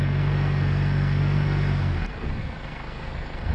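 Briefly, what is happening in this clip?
Toyota Hilux LN167's 5L diesel engine revving hard in repeated rising and falling surges while the four-wheel-drive pushes and spins its wheels through muddy floodwater, with water splashing.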